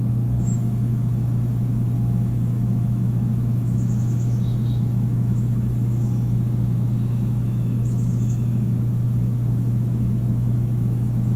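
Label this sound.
bird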